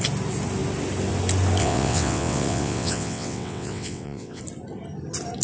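Fingers picking apart grilled fish and rice make soft, moist squishing with scattered light clicks. A steady low hum sits underneath, strongest about one and a half seconds in.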